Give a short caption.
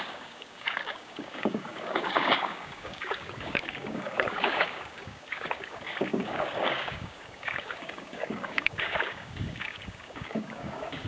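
Wooden paddle working a wooden canoe through river water: repeated irregular splashes and knocks, with water sloshing along the hull.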